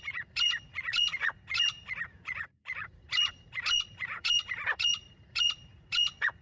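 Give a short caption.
Grey francolins calling.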